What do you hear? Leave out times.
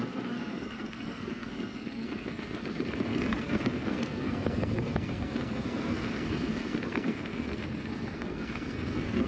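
Santa Cruz Bullit electric mountain bike riding a dry dirt singletrack: a steady rolling rumble from tyres and bike, with frequent clicks and rattles over bumps.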